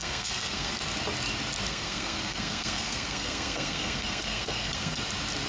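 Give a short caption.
Gloved hand sprinkling and pressing brown sugar onto a honey-glazed ham on a foil tray: a few short gritty rustles.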